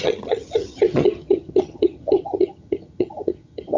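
A person laughing in quick, breathy bursts, about four a second, with no words.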